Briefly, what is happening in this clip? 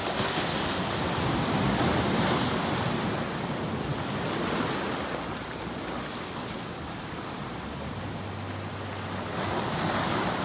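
Sea waves washing in and breaking over shoreline rocks.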